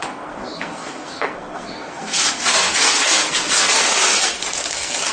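Sheet of baking paper rustling and crinkling as it is pulled out and handled, a dense crackle starting about two seconds in. Before it, a few light knocks of a metal baking tray being set in place.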